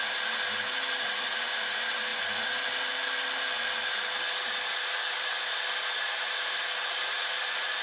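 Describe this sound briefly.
CNC router spindle running steadily with a constant high whine as its small bit cuts the rosette channel into a guitar top.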